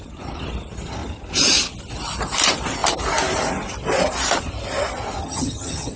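Short rubbing and scraping noises with a couple of sharp clicks, from makeup being handled close to the microphone while mascara is taken from its tube and brushed on.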